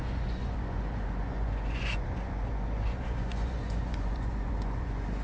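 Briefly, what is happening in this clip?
Steady low rumble of a train running, with a few faint clicks scattered through it.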